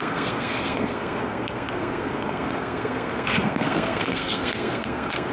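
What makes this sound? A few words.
handling noise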